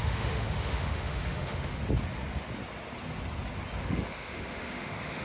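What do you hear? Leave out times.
Road traffic passing on wet pavement: tyre hiss and engine rumble, with a few dull thumps.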